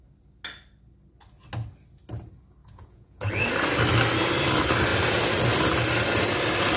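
Electric hand mixer with twin wire beaters running in a glass bowl of batter for about four seconds. It starts with a quick rising whine as the motor spins up and cuts off suddenly. A few short knocks come before it.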